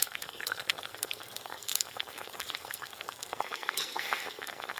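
Fish curry bubbling at a boil in a metal pot, a steady stream of small pops and gurgles.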